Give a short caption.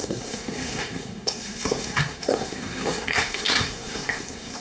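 Hands mixing raw sausage, diced potatoes, carrots and eggs in a stainless steel mixing bowl: irregular squishing of the mixture and soft knocks against the metal.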